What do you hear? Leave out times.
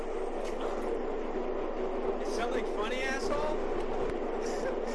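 Steady rumble of a moving subway train heard from inside the car, with men's voices talking and laughing over it.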